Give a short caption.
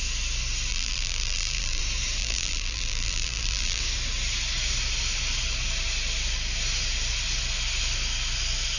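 Afghan kazan aluminium pressure cooker on a wood fire letting steam out through its valve.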